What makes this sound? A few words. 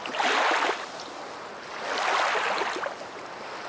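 noise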